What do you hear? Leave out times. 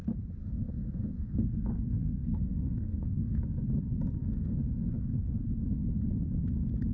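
Steady low rumble of wind on the microphone and water against a kayak's hull.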